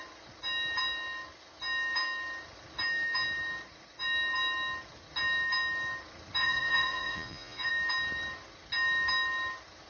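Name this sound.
crossing bell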